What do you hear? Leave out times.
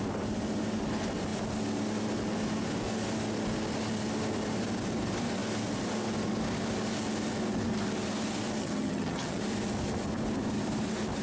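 Motorboat engine running steadily under way, with wind and water noise from the moving boat.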